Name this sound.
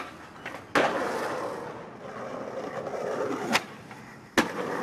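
skateboard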